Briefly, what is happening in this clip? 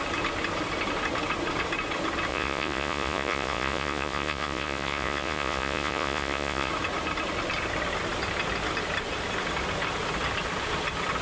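Traditional Nepali water mill (ghatta) running.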